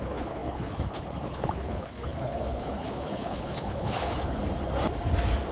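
Twin Honda four-stroke outboards running steadily at trolling speed, a low rumble mixed with water and wind noise, with a few sharp clicks.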